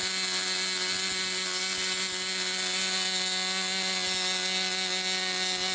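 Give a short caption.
Irvine 40 Mk III two-stroke glow engine running with its propeller.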